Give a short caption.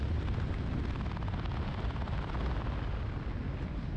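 Wind rushing over the camera's microphone as a skydiver descends under an open parachute canopy.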